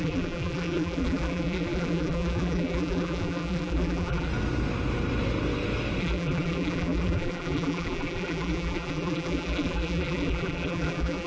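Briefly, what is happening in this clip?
Turbine helicopter with a ducted fenestron tail rotor running loud and steady on the ground, its main rotor turning before lift-off.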